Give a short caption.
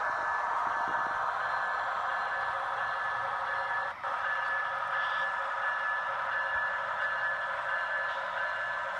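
Model railroad diesel locomotives running.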